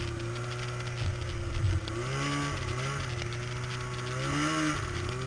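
Snowmobile engine running under way, its pitch rising and falling as the throttle is worked. A few sharp knocks come about one to one and a half seconds in.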